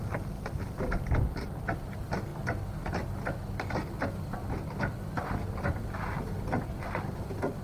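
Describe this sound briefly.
Goodyear 2-ton hydraulic trolley jack being worked by its handle to lift a car.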